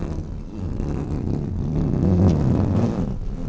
Sound effects > Objects / House appliances
Scratching the Guitar Pick along Guitar String
The sound of the guitar pick scratching along the guitar strings Recorded with Zoom Essential h1n